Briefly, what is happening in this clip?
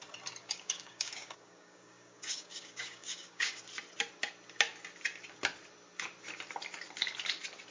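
Handling of a plastic yogurt cup with a granola topping and a plastic spoon: irregular clicking, rustling and tapping of plastic in two long stretches, with a faint steady low hum underneath.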